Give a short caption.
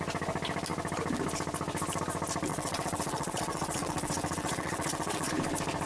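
Boat engine running steadily, a constant drone, with scattered light clicks and taps over it.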